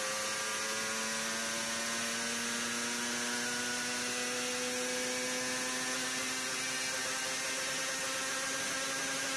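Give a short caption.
Yamaha RD250's air-cooled parallel-twin two-stroke engine, with expansion-chamber exhausts, running under load on a rolling-road dyno.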